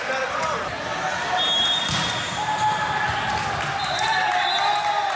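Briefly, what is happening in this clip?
Indoor volleyball play in a large, echoing hall: the ball being struck and bouncing at intervals, short shoe squeaks on the court, and players' voices calling out across the rallies.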